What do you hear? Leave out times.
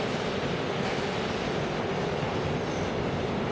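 Korail 1000-series electric multiple unit pulling out along the platform and picking up speed: a steady, loud rumble of wheels on rail and running gear.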